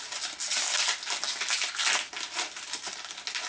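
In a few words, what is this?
foil wrapper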